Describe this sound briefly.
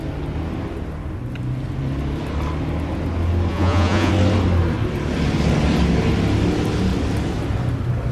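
An engine running, its low hum swelling and fading several times.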